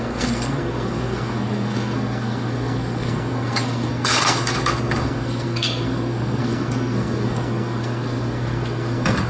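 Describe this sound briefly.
Glassware, bottles and ice clinking and knocking against a stainless steel bar as a cocktail is put together.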